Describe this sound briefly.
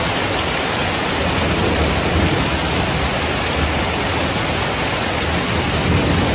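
Heavy rain falling steadily in a thunderstorm.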